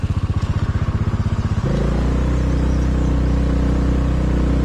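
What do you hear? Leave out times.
Small scooter engine running under load while climbing a steep road, with a fast, even firing pulse.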